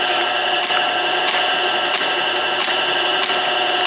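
Industrial sewing machine stitching leather slowly: a steady motor whine with a sharp click about every two-thirds of a second as each stitch is made.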